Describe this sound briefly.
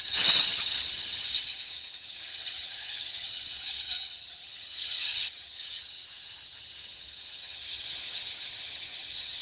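Compressed-air blow gun blasting diesel cleaner out of a cart wheel's bearing.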